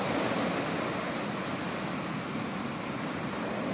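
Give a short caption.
Ocean surf breaking and washing onto a beach, a steady rushing that swells gently a few times as waves come in.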